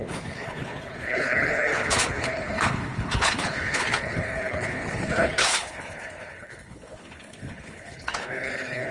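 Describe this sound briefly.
A flock of ewes and lambs bleating continuously, many wavering calls overlapping, with a few knocks and clatters.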